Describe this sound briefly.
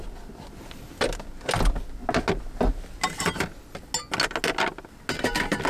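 Objects being handled: scattered clicks, knocks and rustles.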